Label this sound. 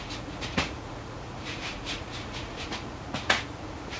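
juggling balls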